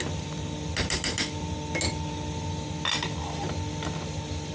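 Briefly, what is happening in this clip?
A metal spoon stirs thick split pea purée in a stainless steel pot.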